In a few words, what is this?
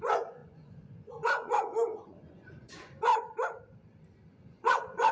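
dog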